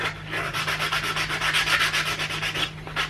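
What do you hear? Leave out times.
A small piece of scrap wood being sanded by hand with sandpaper: quick, even back-and-forth scratching strokes.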